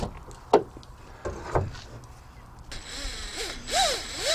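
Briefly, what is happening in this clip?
Sharp taps and knocks of a cardboard box and foam packing being handled.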